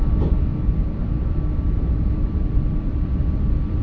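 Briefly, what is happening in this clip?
Inside a V set double-deck electric train: a steady rumble of running noise.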